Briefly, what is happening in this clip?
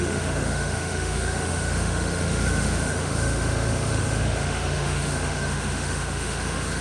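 Pressure washer with a rotating flat surface cleaner spraying over a concrete sidewalk: a steady rush of water spray over a low hum.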